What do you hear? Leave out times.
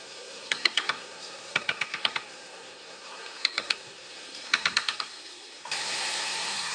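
Repeated bursts of quick hammer strikes on wood, several blows at a time.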